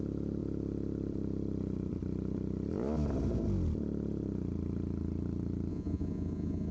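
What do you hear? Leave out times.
Benelli TNT 300's parallel-twin engine running through an SC Project S1 exhaust.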